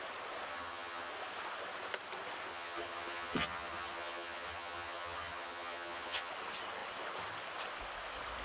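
Insect chorus: a steady, high-pitched drone. There is a single knock about three and a half seconds in and a few faint ticks.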